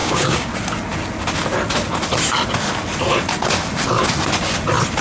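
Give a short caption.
Welsh corgi playing with a tennis ball on artificial turf.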